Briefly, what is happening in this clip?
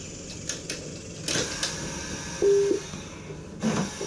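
Knocks, clicks and rustling as the controls on the driving desk of a stationary DM'90 diesel train are handled, with two short beeps and a steady low hum underneath.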